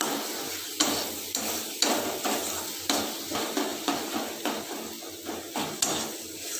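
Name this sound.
spatula on pan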